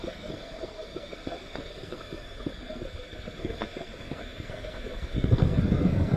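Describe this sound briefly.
Scuba diver breathing underwater through a vintage Scubapro MK V regulator.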